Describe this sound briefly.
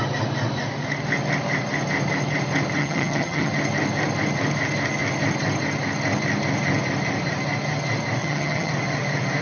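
Metal lathe running under cut, a tool bit turning the steel trunnion shaft bushing: a steady low motor and gear hum with a high, even cutting whine.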